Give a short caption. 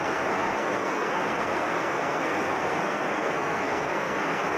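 Mountain stream water rushing steadily, an even hiss of flowing water that does not change.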